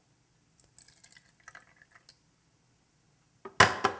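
Fresh lime juice trickling and dripping faintly as it is poured into a jigger, then a single sharp knock near the end.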